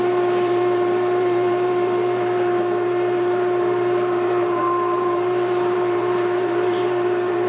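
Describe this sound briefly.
Shop vacuum running steadily with a constant whine, its hose sucking sawdust off a freshly carved MDF board.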